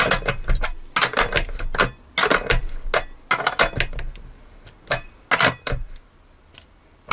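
Spanner tightening the nuts on battery-cable terminal lugs: a run of quick, irregular metallic clicks, with a pause of over a second near the end before a few more.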